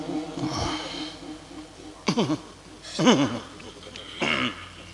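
Three short, faint voice calls, each falling in pitch, about a second apart, typical of listeners calling out in praise between verses of a Quran recitation. A brief breathy hiss comes about a second in.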